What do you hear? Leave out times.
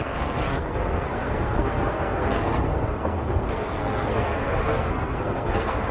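Suzuki RM125 single-cylinder two-stroke dirt bike engine running steadily under way, with heavy wind rushing over the helmet camera's microphone.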